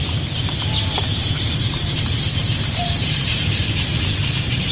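Outdoor field ambience: a steady high insect buzz, with a few brief chirping bird calls over it.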